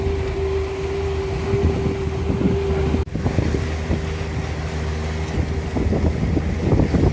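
A boat's engine running steadily under way, a low drone with a steady hum above it, with wind buffeting the microphone and gusting more strongly in the second half. The sound drops out for an instant a little past a third of the way in.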